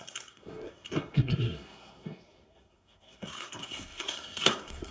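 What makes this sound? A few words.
fabric rustling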